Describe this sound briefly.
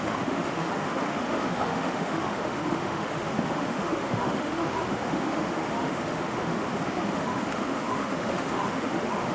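Steady rush of a small stream running over rocks, with a few faint short high notes now and then.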